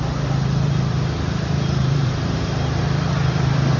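An engine running steadily nearby: a low, even hum that swells and eases slightly every second or so.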